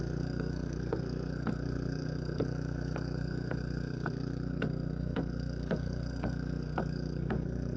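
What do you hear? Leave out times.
A small engine idles steadily throughout.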